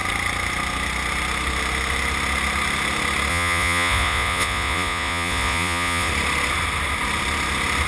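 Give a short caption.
Go-kart engine heard from an onboard camera, its pitch rising and falling as the kart accelerates and slows through the corners, under heavy wind rumble on the microphone.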